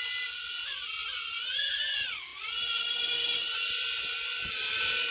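Holyton HS330 mini quadcopter's propellers whining in flight. The pitch rises and falls as the throttle changes, with a quick dip a little under two and a half seconds in.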